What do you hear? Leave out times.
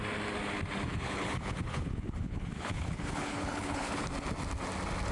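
Jet ski engine running as the craft speeds and turns across the water.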